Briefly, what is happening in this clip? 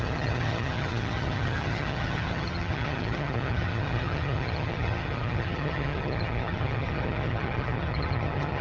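Bilevel passenger train pulling away.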